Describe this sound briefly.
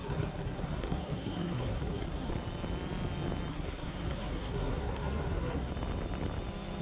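DJI Phantom 2 quadcopter's motors and propellers running in flight, picked up by the GoPro mounted on it: a steady buzz made of several pitched tones that shift up and down as the throttle changes, with a thin high whine above.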